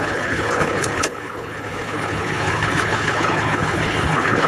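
Ford Econoline van's engine idling steadily, with a few sharp clicks about a second in.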